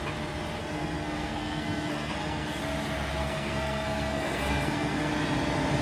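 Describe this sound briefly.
Yanmar YB451U mini excavator's four-cylinder diesel engine running steadily, with a whine that comes and goes in stretches as the boom and bucket are worked.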